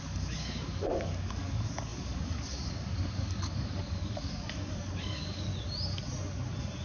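Outdoor ambience with a steady low hum, a single sharp knock about half a second in, and a few short high chirps later on.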